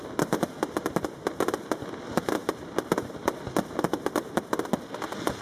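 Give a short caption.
Castillo aerial fireworks display.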